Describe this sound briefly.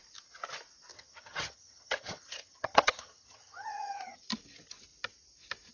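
Irregular sharp knocks and clicks, as of work with wood, over a steady high chirring of insects.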